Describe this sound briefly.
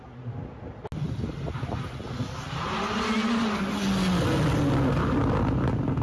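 Rally car engines being driven hard past the spectator, running loudly, with the pitch rising and falling again and again through gear changes. Several cars pass one after another, with short lulls between them.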